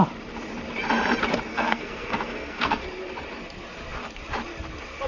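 Mountain bike rolling down a dirt trail: the freewheel hub ticking while coasting, with the chain and frame rattling over the ground. A voice calls out briefly at the start, the loudest sound.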